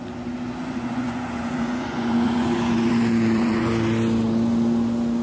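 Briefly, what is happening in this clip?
A vehicle passing by.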